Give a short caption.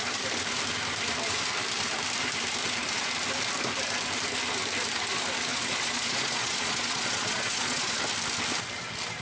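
Engine-driven palm oil processing machinery running.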